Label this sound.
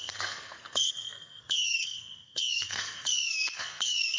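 firework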